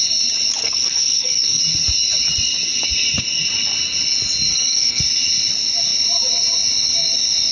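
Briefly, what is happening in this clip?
Steady high-pitched chirring of insects, with scattered soft knocks and clicks of kitchen work.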